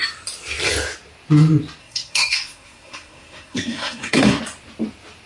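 Metal spoons and chopsticks clinking and scraping against bowls, mixed with the mouth noises of people eating and a brief low hum about a second in.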